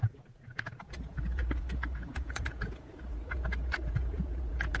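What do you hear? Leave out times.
Small plastic puzzle pieces clicking and tapping as they are pressed into place on a Ravensburger 3D puzzle ball, in many irregular sharp clicks.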